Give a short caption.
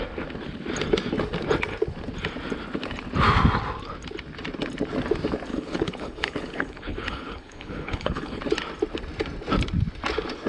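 Mountain bike rattling and knocking as it is ridden over rough, wet trail ground, with a dense, irregular clatter of tyre and frame impacts.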